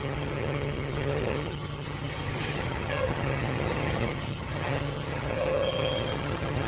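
Large tour bus's engine running with a low rumble as it rolls slowly past, with several short squeals, typical of its brakes, breaking in and out.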